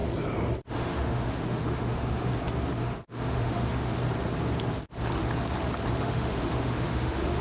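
Hot oil sizzling and bubbling steadily as cornstarch-coated potato sticks deep-fry in a pan, with more sticks being dropped in. The sizzle cuts out for a split second four times.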